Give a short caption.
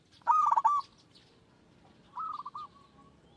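Zebra dove (perkutut) cooing.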